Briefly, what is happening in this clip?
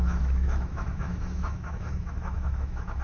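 Pastel pencil scratching on pastel paper in quick, repeated short strokes, shading in fur.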